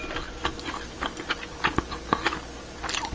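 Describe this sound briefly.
A person chewing and eating close to the microphone.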